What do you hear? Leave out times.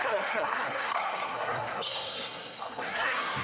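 Spectators and players in a school gym shouting and chattering over one another, with basketballs bouncing on the hardwood court now and then.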